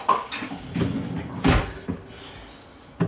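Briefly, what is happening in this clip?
A run of knocks and clatter.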